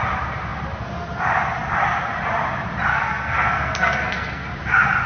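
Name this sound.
dog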